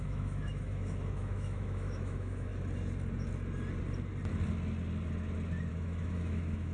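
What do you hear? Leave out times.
Six-cylinder Liebherr diesel of a 210 hp Schlüter Super Trac 2200 TVL-LS tractor running, heard from inside the cab, its engine speed shifting a few times as the tractor is manoeuvred.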